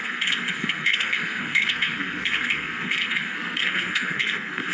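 Hand tools clicking and clinking on metal while the steering knuckle is unbolted from the front suspension strut: a series of short, sharp clicks, roughly two a second, over a steady background hiss.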